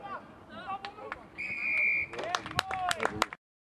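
Rugby referee's whistle, one steady blast of under a second, followed by a flurry of sharp claps and shouting voices from spectators. The sound cuts off suddenly just before the end.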